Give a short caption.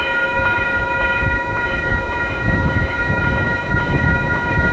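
Bombardier Flexity Freedom light rail vehicle running slowly past under its own power.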